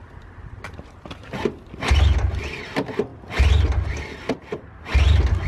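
Recoil pull-starter on a 2003 Ski-Doo Legend 550's two-stroke twin, yanked three times about a second and a half apart. Each pull gives a rope whir that rises and falls, with the engine turning over but not catching. The owner suspects the carburetors need cleaning.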